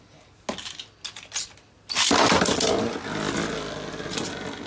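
A few light clicks as a Beyblade is handled, then the top is launched into the plastic stadium about two seconds in with a sudden loud clatter, and it spins there with a steady whir that fades slowly.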